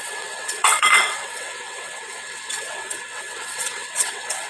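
A steel spoon clinks against a metal cooking pan a few times while lumps of boiled fish are pushed into a thick masala. The loudest pair of clinks comes about a second in, with lighter taps later.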